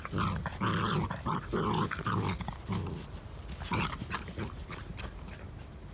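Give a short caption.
Labrador retriever puppies vocalising as they play-fight.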